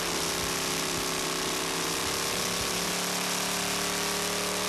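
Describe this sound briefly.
A car engine revs up.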